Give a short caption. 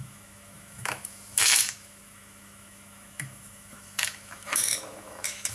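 Fly-tying tools handled close to the vise: small sharp metallic clicks and brief rasping snips.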